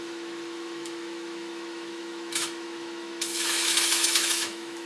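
Stick (electric arc) welding electrode struck: a brief crackle about two and a half seconds in, then about a second of loud sizzling crackle from the arc near the end. It is a test strike to check the welding current, which has just been turned up after being too low. A steady hum runs underneath.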